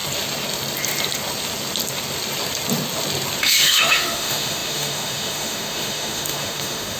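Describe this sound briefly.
Chicken roast masala sizzling faintly in a metal pot, with a few clicks and scrapes of a spoon against the pot.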